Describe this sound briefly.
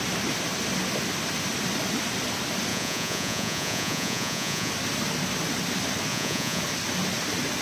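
Mountain stream rushing over rocks: a steady, even rush of water.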